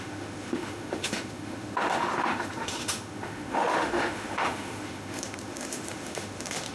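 Close rustling and clicking handling noises from a hand stroking a cat's fur, loudest in two short bursts about one and a half and three and a half seconds in, over a faint steady hum.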